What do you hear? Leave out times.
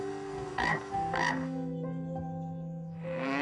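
Frog croaking, about a dozen short croaks singly and in quick pairs and threes.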